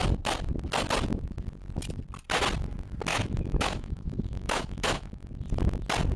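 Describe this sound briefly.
Handgun shots fired rapidly in pairs and longer strings, with short gaps between groups.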